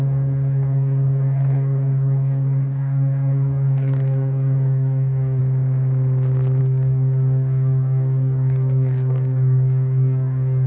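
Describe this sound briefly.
RC airplane's motor and propeller heard from on board in steady flight: a constant low hum with several fainter overtones, holding nearly the same pitch throughout.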